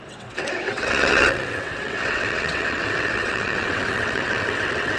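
Tractor diesel engine starting about half a second in, briefly louder as it catches, then idling steadily.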